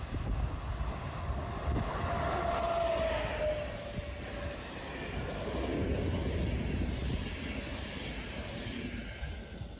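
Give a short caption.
Locomotive-hauled passenger train passing on a curve.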